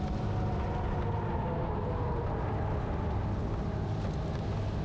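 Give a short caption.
Multirotor drone motors and propellers whirring steadily with wind rush, the whine sliding up and down in pitch a couple of times as the throttle changes.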